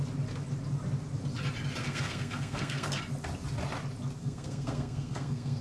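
Busy restaurant kitchen ambience: a steady low drone from the kitchen's extraction and cooking equipment, with scattered clatter from about one to four seconds in.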